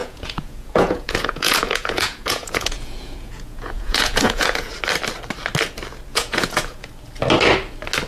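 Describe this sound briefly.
Paper and plastic packaging of a batter-mix box crinkling and tearing as it is opened, with its inner pouch cut with scissors: a run of irregular sharp crackles and snaps.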